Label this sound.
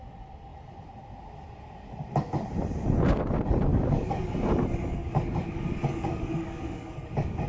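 train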